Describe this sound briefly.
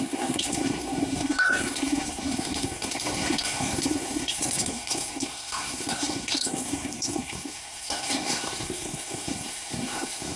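A battered fritter deep-frying in hot oil in a kadai, the oil sizzling steadily. A perforated metal slotted spoon clinks and scrapes against the pan several times as it turns the fritter and lifts it out, a few of the knocks ringing briefly.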